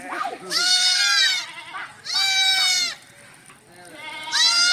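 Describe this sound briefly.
Goats bleating.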